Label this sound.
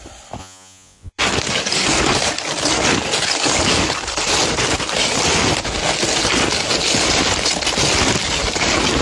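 footsteps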